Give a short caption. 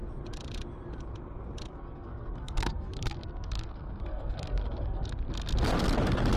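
Car on the road heard from inside the cabin: a steady engine and road rumble with frequent sharp clicks and rattles.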